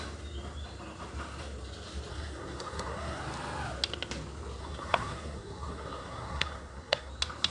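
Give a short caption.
Thin aluminium beer can handled and pressed by hand, giving scattered sharp crinkling clicks over a steady low hum.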